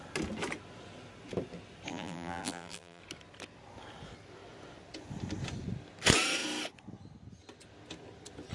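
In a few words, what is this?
power drill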